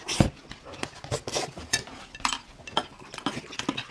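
Metal spoon clinking and scraping against a glass cup in a run of short taps while instant corn-soup powder is mixed in, with one heavier knock about half a second in.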